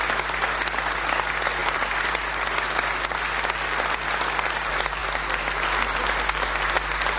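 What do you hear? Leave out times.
Audience applauding.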